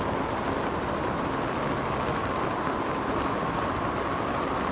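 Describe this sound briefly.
Robinson R44 helicopter heard from inside the cabin: its six-cylinder Lycoming piston engine and main rotor run at take-off power as it lifts off and flies low.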